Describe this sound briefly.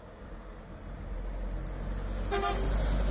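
A truck passes close by, its noise swelling and fading away, with a few short clicks.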